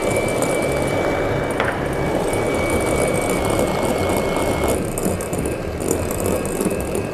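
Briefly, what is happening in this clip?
Corded electric hand mixer running steadily, its beaters whipping egg whites into a foam as sugar is added, with a steady high whine over the motor.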